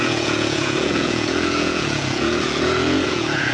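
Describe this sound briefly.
Honda XR100R's small four-stroke single-cylinder dirt bike engine revving up and down repeatedly as the throttle is worked.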